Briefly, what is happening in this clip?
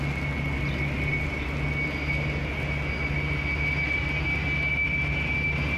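Learjet 45 business jet's twin Honeywell TFE731 turbofans spooling up for takeoff.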